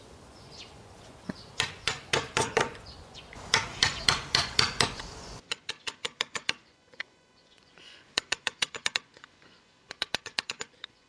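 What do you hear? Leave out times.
Hand sawing a hardwood block clamped in a bench vise with a thin-bladed wooden frame saw: quick, rhythmic rasping strokes in two long runs.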